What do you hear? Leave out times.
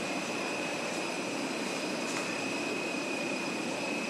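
Stretch film cast line running.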